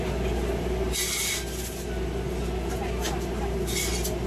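Food truck kitchen at work: a steady drone from the exhaust hood and equipment, with frequent light clicks and clatter of metal tongs and pans. Two brief rustling hisses come about a second in and again near the end.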